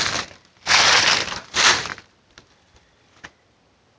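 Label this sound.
rustling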